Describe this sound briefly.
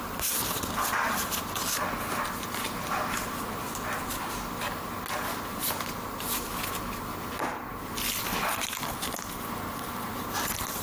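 Small clicks and rustles of Pokémon cards being handled.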